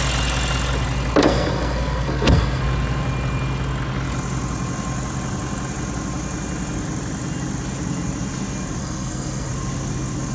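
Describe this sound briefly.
2017 Audi RS7 performance's twin-turbo V8 idling steadily.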